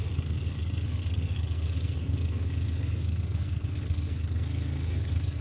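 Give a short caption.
Outrigger boat's (bangka's) engine running steadily at cruising speed, with the hiss of spray and water rushing past the hull.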